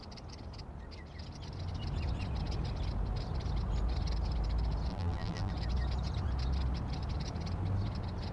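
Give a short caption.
A steady, fast-pulsing animal chorus with a few faint short chirps.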